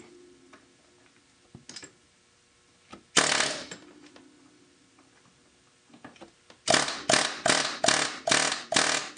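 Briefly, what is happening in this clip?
Hammer blows on metal, driving the dowel pin home in the front differential mount of an ATV: two single knocks with a short ring.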